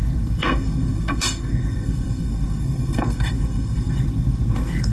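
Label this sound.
stationery handling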